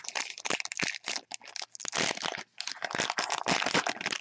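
Plastic wrapper of a 2018 Panini Unparalleled football card pack being torn open and crinkled in the hands: dense, irregular crackling and crinkling, loudest in the second half.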